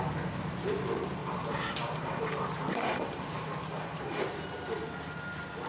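Handling noise from an aluminium gearbox being turned over by gloved hands: faint rubbing and shuffling, with one sharp knock about three seconds in.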